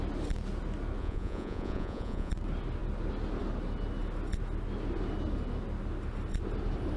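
Steady hiss and rush of band noise from an HF amateur radio receiver tuned to the 20 m band between contacts, with a sharp click about every two seconds.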